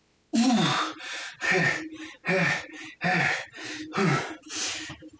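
A man breathing hard with exertion while doing repeated squats: about six short, forceful exhales with a slight falling voice, one roughly every second, in time with the reps.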